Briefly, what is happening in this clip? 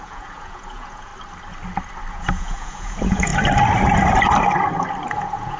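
Scuba regulator breathing underwater.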